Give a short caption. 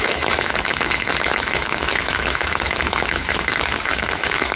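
Rain pattering: a dense, irregular crackle of small drops.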